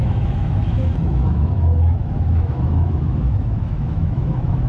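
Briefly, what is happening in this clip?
Motorcycle engine of a Philippine tricycle (motorcycle with sidecar) running steadily while riding, with a continuous low rumble of engine and road noise.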